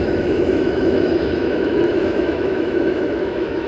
Soundscapes > Urban
Audio of tram passing by. Location is Tampere, Hervanta. Recorded in winter 2025. No snow, wet roads, not windy. Recorded with iPhone 13 mini, using in-built voice memo app.
tampere, tram, vehicle